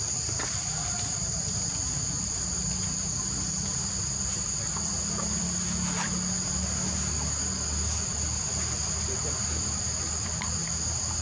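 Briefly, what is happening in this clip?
Steady, high-pitched chorus of forest insects, two unbroken tones held throughout, over a low rumble.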